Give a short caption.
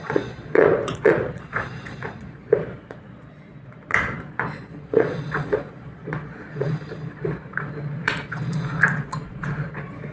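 Close-up crunching and chewing of a hard, thick black substance taken from a spoon: irregular sharp crunches, several in quick runs.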